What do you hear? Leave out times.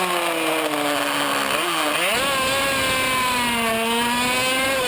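Kreidler Van Veen 50cc single-cylinder two-stroke racing engine at high revs, heard from on board.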